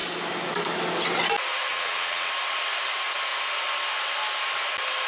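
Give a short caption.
Stainless steel flat bar being handled on a steel welding table.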